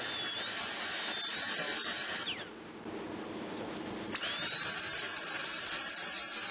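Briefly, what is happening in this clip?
High-speed dental handpiece with a bur cutting into an incisor during crown preparation: a steady high whine that wavers in pitch as it cuts.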